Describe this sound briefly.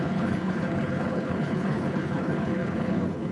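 Ferry boat's engine running at a steady hum over the rush of water.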